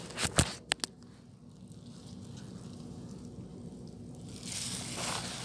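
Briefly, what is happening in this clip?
Hands handling materials.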